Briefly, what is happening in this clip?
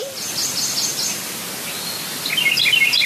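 Songbird chirping.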